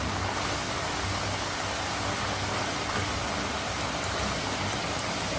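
Flour-coated chicken pieces deep-frying in a pot of hot oil, sizzling steadily.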